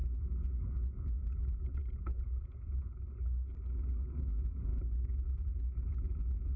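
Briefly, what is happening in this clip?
Mountain bike riding fast over a dirt trail, heard through a GoPro Hero3 camera: a steady heavy wind and road rumble with a constant patter of small knocks and rattles from the bumps.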